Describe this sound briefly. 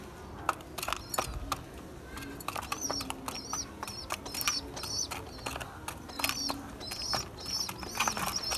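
Pigeons' beaks pecking grain from clay feed pots and a plastic tray, a fast, irregular clatter of small taps. Short high bird chirps repeat through much of it.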